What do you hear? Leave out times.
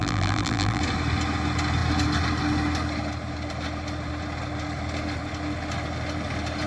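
Tractor diesel engine running steadily, driving a front-mounted reaper binder as it cuts wheat.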